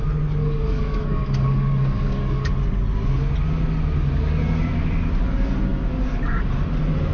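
Caterpillar 777E haul truck's diesel engine running steadily as the truck is driven, heard inside the cab: a loud, steady low drone with a fainter whine above it that drifts slightly in pitch.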